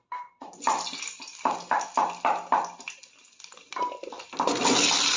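Hot oil with spices crackling in an aluminium kadai, with short sharp crackles and knocks. Near the end, cut potato pieces are tipped in from an aluminium pot and a loud, steady sizzle starts.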